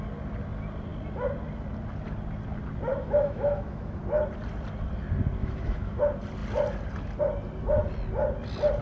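A string of short, pitched animal calls, about two a second, starting about one and a half seconds in, over a steady low hum.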